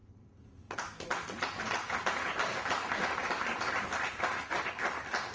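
Audience applauding. The clapping breaks out suddenly about half a second in after a brief quiet and goes on steadily as a dense patter of many hands.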